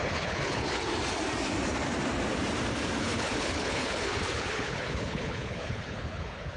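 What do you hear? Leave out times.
Airbus A380's four jet engines on final approach, growing from a distant rumble to loud as the airliner passes low overhead.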